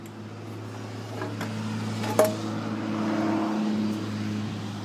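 A motor vehicle engine running steadily, swelling louder for a couple of seconds midway, with one sharp click about two and a half seconds in.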